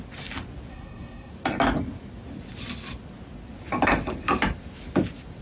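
Satin cloth bag rustling, with soft knocks of wooden puzzle pieces as they are slid into it, in a few short bouts: one about one and a half seconds in, then a cluster later on.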